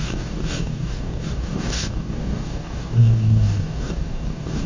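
Graphite pencil scratching across paper in a series of short sketching strokes over a steady low hum. A brief low hum sounds about three seconds in.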